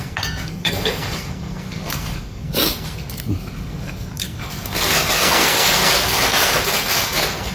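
Eating at the table: a few sharp clicks of a metal fork against a ceramic plate, then a louder stretch of chewing for a couple of seconds near the end.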